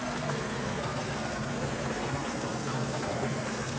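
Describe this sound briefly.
Fountain water splashing steadily into its basin, an even rushing hiss, with a faint low hum underneath.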